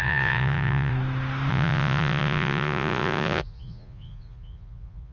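Audi S1 quattro's turbocharged 2-litre four-cylinder with an Akrapovic exhaust, pulling in second gear with its engine note rising steadily; the sound cuts off suddenly a little over three seconds in. A bird then chirps three times.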